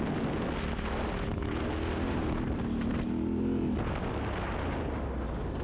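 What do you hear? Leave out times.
Yamaha Ténéré 700's parallel-twin engine running under way, its pitch rising and falling with the throttle.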